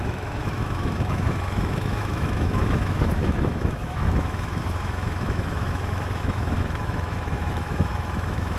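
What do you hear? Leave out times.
Yamaha Serow trail bike's single-cylinder four-stroke engine running steadily as the motorcycle rides along, with wind noise on the microphone.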